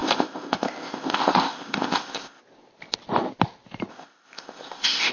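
Scattered sharp crunches and clicks of potato chips being taken from a bowl and bitten, with short quiet gaps between them and a denser rustle near the end.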